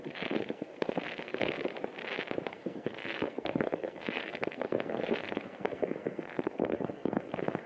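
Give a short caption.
Many fireworks and firecrackers going off at once: a dense, unbroken barrage of bangs and crackles with no pause.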